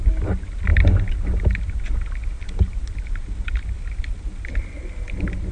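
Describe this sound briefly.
Muffled underwater sound picked up by a GoPro in its waterproof housing: a steady low rumble of water moving around the housing, with scattered short clicks and crackles.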